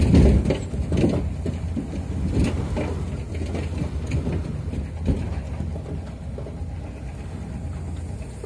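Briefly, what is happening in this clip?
A Hino 500 dump truck's diesel engine runs while the bed tips and a load of fill soil and rocks slides out with a clattering rumble.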